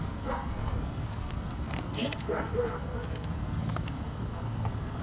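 Two dogs playing, giving a few short vocal sounds, the loudest about one and a half seconds in, with scattered clicks and scuffles over a steady low background rumble.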